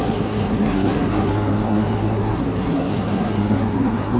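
BMW R1250 GS Adventure's boxer-twin engine running at a steady cruise, under the rush of wind over the microphone.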